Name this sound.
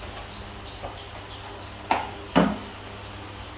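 chirping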